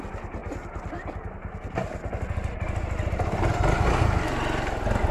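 Honda dual-sport motorcycle engine idling with an even low pulse, then revving louder from about three and a half seconds in.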